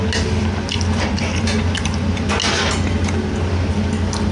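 Close-up eating sounds: chewing a mouthful of fried sweet-and-sour pork, with scattered clicks of tableware, a sharp one about a third of a second in and a brief clatter past the middle, over a steady low room hum.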